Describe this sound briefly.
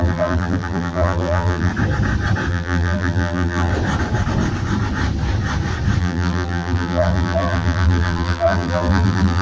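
Pencil shading on paper: a continuous run of rapid scratchy back-and-forth strokes.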